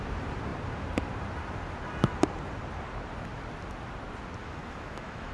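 Steady city traffic noise from cars on wet roads, an even hiss and rumble with no single vehicle standing out. A few sharp clicks break through it, the loudest a close pair about two and a half seconds in.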